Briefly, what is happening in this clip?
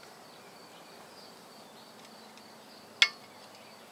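Bear Grizzly recurve bow shooting arrows: the sharp snap of the Dacron string on release.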